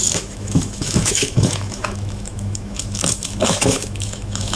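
Thin plastic mailer bag and bubble wrap crinkling as the package is handled and snipped open with scissors: a run of short, irregular crackles and snips.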